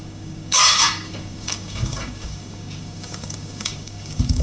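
Kitchen handling of a steel pot over a glass baking dish. About a second in there is a short, sharp scraping rasp, then scattered light clicks. Near the end comes a low tumbling as boiled diced potatoes slide out of the pot into the dish.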